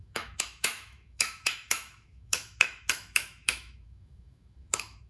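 Small hammer tapping the new Bakelite lower handguard and its retaining clip into their seat on a VZ58 rifle: about a dozen sharp, light taps in short runs, with a couple more near the end.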